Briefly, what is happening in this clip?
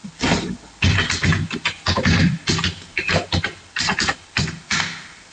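Typing on a computer keyboard.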